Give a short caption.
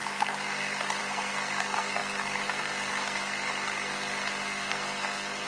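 Fully automatic coffee machine running with a steady mechanical hum.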